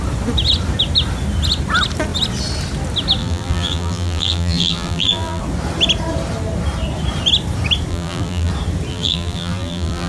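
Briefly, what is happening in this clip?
Muscovy ducklings peeping: many short, high peeps in quick runs.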